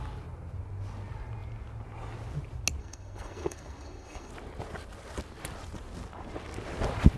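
A compagnon Element sling bag being handled and put on: rustling of the bag and strap with a few sharp clicks of strap hardware and a louder thump near the end, over a low steady rumble.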